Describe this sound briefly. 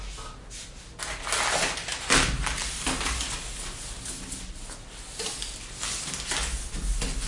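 Marker pen writing on a whiteboard in short, irregular strokes.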